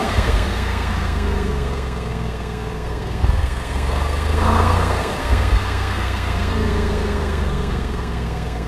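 Porsche Cayenne S's four-litre twin-turbo V8 running under way, its pitch climbing as it accelerates about halfway through, with short surges in loudness.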